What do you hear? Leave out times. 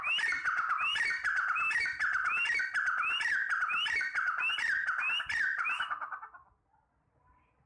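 Grey francolin (teetar) calling.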